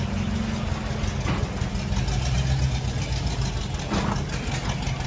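1968 Dodge Charger R/T's V8 idling as the car rolls slowly, a loud, low, steady engine note that settles lower a little after two seconds in.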